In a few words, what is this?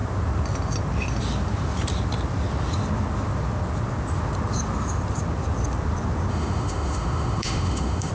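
wind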